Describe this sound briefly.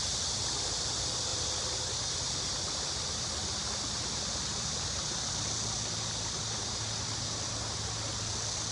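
Steady high-pitched drone of a summer insect chorus, unchanging throughout.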